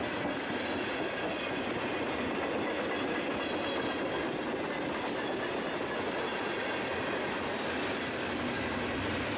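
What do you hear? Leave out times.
Freight cars of a mixed freight train (gondolas, tank cars and boxcars) rolling steadily past close by, steel wheels running on the rails with a continuous, even rolling noise.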